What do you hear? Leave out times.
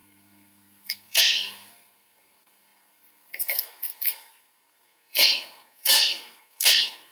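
Kitchen knife chopping carrots into chunks on a plastic chopping board.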